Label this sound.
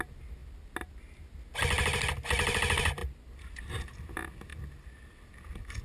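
airsoft gun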